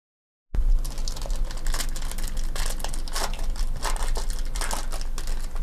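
Foil Topps Chrome trading-card pack wrapper being torn open and crinkled by hand. It is a dense, irregular crackle that starts abruptly about half a second in.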